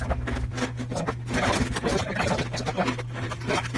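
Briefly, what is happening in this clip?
Scattered small clicks, taps and scrapes of hands taking apart a microwave oven, handling its metal casing, wiring and internal parts, over a steady low hum.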